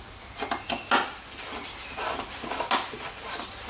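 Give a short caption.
Sharp metallic clinks and taps from a T20 Torx screwdriver and its screws being worked to take out the screws that hold a car's rear light cluster. Smaller ticks come first.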